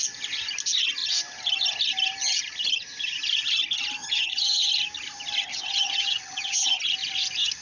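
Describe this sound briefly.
Budgerigars chirping and chattering continuously in a dense run of quick high notes, with a lower wavering note coming and going.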